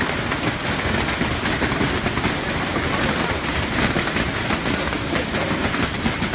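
Hailstones pelting down hard: a loud, dense, unbroken clatter of countless small impacts.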